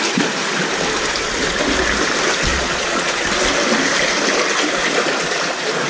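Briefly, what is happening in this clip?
Steady hiss of water trickling and flowing, with a few low thumps along the way.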